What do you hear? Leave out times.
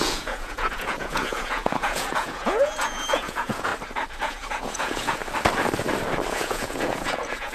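Huskies panting hard and fast, excited while being harnessed.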